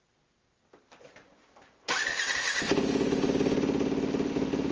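Yamaha WR450F single-cylinder four-stroke dirt bike engine being started: a few faint handling clicks, then about two seconds in a short burst of cranking. It catches and settles into a steady idle, with the carburettor's fuel screw turned in so that it is running lean.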